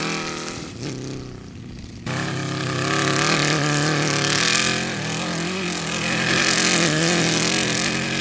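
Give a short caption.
Off-road buggy's Honda CBR1000RR inline-four superbike engine revving hard, its pitch climbing and dropping away several times.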